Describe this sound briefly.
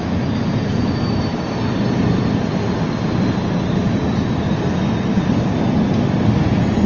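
Distant thunder rolling.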